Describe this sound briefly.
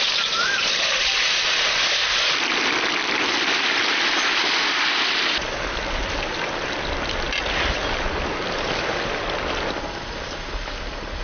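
Vegetable oil glugging as it pours from a plastic jug into a large black kadai.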